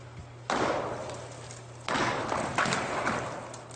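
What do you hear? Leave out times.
Heavy hammer blows against the base of a concrete stave silo.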